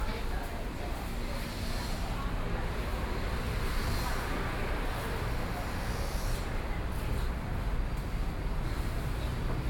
Yilan City, Taiwan - Traditional Market
Walking in the building's traditional markets, From the ground floor to the first floor, Binaural recordings, Zoom H4n+ Soundman OKM II
5 November 2013, 09:11